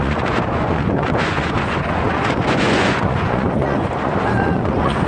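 Strong tropical-storm wind buffeting a handheld microphone in a steady, loud rush, with surf breaking underneath.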